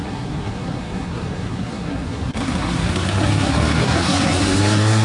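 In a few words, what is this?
traffic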